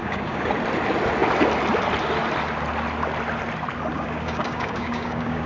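Water washing and trickling among rocks, a steady noisy rush with a faint low hum underneath.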